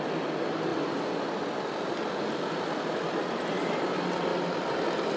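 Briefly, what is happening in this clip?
Radio-controlled King Hauler scale truck driving with a log trailer, giving a steady mechanical running drone without changes in pitch.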